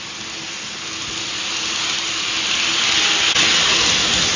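N gauge model trains running on the track: a steady rolling hiss of wheels on rail that grows louder as a train comes close. A faint steady hum lies beneath it, and there is a single click a little before three and a half seconds in.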